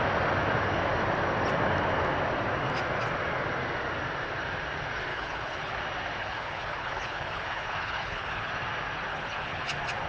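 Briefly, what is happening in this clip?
Airbus A321 jet engines running as the airliner rolls along a wet runway, a steady rush with a faint high whine.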